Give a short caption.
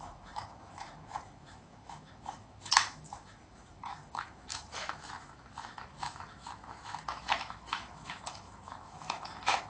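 A small screwdriver working screws out of a plastic toy truck chassis, and the plastic parts being handled and pulled apart: faint scattered clicks and plastic creaks.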